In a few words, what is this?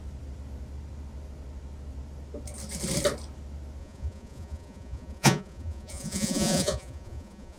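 sewing machine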